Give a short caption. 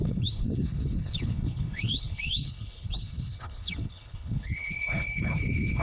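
Sheepdog handler's whistle commands: a string of high whistled calls, most rising, holding briefly and dropping away.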